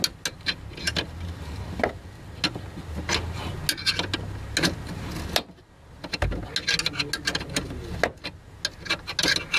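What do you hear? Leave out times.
Irregular metallic clicks, clinks and scrapes of a socket wrench turning and knocking against the mounting nuts and bolt of a van's clutch master cylinder.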